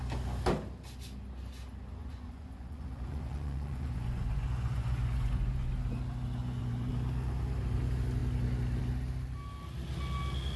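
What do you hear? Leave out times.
A heavy diesel truck engine runs steadily.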